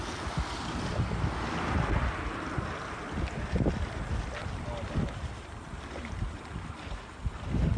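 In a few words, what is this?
wind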